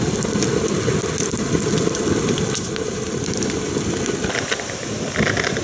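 Wood campfire crackling, with sharp irregular pops over a steady low rush of burning.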